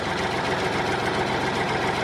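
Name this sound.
toy motor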